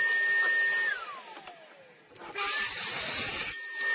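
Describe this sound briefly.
Evolution mitre saw cutting MDF shelves to length.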